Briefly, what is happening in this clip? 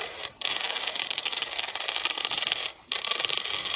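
Handheld spiral slicer's blade cutting through a green fruit as it is twisted along the screw.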